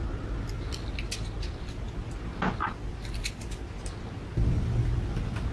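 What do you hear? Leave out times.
Small steel planetary gears and a gear carrier from a cordless drill's gearbox clicking and clinking as they are handled and set down.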